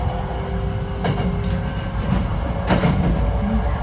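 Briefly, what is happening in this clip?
Hankyu 9300 series electric train running, its Toyo IGBT-VVVF inverter and traction motors whining in several tones that rise slowly as the train gathers speed, over a low rolling rumble.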